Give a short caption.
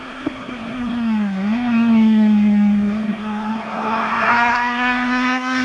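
Rally car engines at full throttle on a stage. One car accelerates hard, its engine pitch climbing and dropping back with each gear change.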